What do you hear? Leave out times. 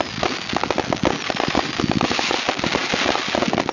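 Badaboom fireworks finale going off in a continuous barrage of rapid launches, bangs and crackling bursts.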